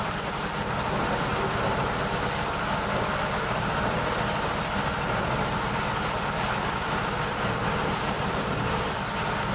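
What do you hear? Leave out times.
Engine-driven corn sheller running steadily while shelling corn cobs: a constant mechanical drone with a steady high whine over it.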